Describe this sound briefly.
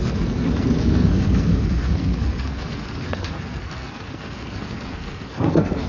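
Rain falling, with deep rolling rumbles of thunder that swell and fade several times.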